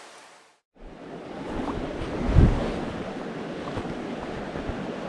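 Small mountain stream running steadily over rocks after a brief fade to silence in the first second, with one low bump about two and a half seconds in.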